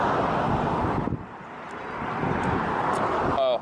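Passing road traffic: a rushing noise that swells, dips after about a second, then builds again as another vehicle goes by.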